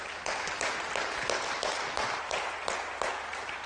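Congregation applauding, with one person's claps loud and close to the microphone at about three a second. The clapping stops a little after three seconds in and the applause dies away.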